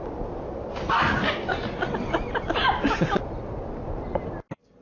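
A person laughing in a run of short giggles for about two seconds, over steady background room noise.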